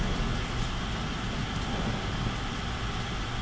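Steady low background hum, with faint scratches of a felt-tip marker drawing short strokes on paper.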